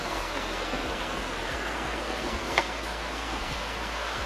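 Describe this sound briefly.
A mountain brook rushing steadily, with a few faint clicks over it.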